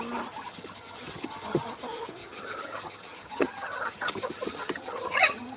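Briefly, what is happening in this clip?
Backyard chickens clucking while they eat, many short calls overlapping, with scattered sharp taps of pecking.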